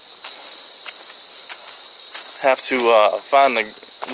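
Steady high-pitched chorus of insects in summer woodland, with faint footsteps on the trail in the first couple of seconds.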